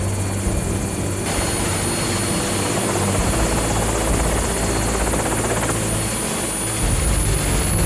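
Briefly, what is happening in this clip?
Helicopter running on the ground with a high turbine whine over the rotor noise.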